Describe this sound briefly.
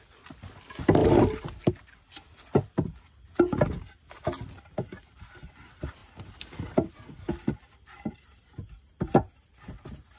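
Wooden poles and branches being handled and knocked together in irregular sharp knocks and cracks while a raised sleeping platform is built from forest wood.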